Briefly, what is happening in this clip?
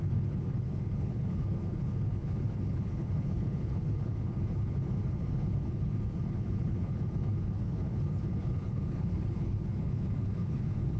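Steady cabin noise of a Boeing 777-300ER with its GE90 engines running: a low rumble that does not change, with a faint steady high tone on top.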